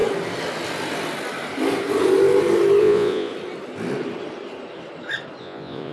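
A motor vehicle's engine running, swelling about two seconds in and then fading away.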